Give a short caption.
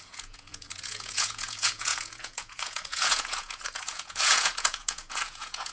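Foil trading-card pack wrapper being crinkled and torn open by hand.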